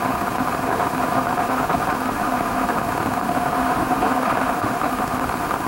Sound effects > Other
Broken audio head crackle
Sound of a JVC BR-8600E VHS recorder's broken/misaligned audio head that outputs crackling/noise when the tape is in pause mode. Recorded via the BlackmagicDesign Decklink Studio 4K.
hiss, noise, record, dust, surface-noise, linear, crackle, head, VHS, analog